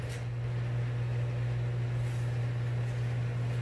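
A steady low hum with a faint even background hiss, and no other event: the recording's background room tone.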